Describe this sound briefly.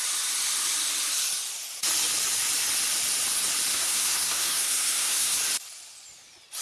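A few light wooden knocks and clicks.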